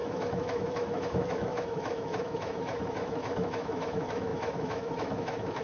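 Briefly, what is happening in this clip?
Electric sewing machine stitching a straight seam slowly and steadily through several layers of towel and fabric.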